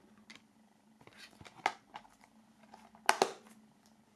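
Plastic DVD case being handled and closed: light rustles and small clicks, with a sharper click just before two seconds in and the loudest, a quick double click, a little over three seconds in.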